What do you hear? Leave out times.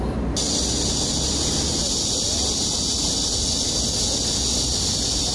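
Cicadas buzzing.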